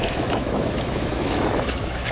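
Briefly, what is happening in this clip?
Steady low hum of a sportfishing boat's engine, with wind buffeting the microphone and water washing along the hull.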